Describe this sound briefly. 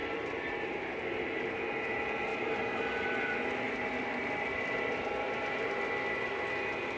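Lionel O-gauge model trains running on the layout: a steady mechanical whirring and rumbling of electric motors, gears and metal wheels on the track.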